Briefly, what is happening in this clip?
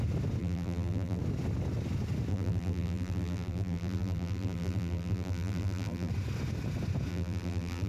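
Steady rush of wind on the microphone of a moving motorcycle, with the bike's engine running underneath.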